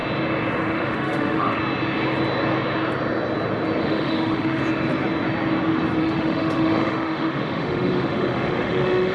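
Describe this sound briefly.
Jet engines of a Boeing 767-300 freighter running at taxi power as it rolls past.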